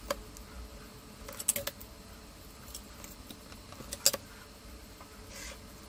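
A few faint, scattered clicks and taps of a plastic set square and felt-tip marker being set down, shifted and drawn on a sheet of glass while shapes are marked out.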